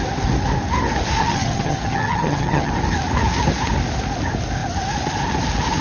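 Strong gusting wind buffeting a Stone Glacier Sky Solus 1p tent, with a constant low rumble and a wavering whistle that rises and falls with the gusts. The wind is around 40 mph.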